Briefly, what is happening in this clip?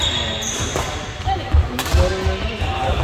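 Badminton play on a wooden sports-hall floor: sharp racket strikes on the shuttlecock, sneakers squeaking on the court, and players' voices around the hall.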